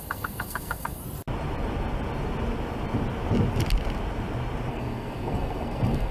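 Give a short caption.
Steady road and engine noise heard from inside a car driving at motorway speed.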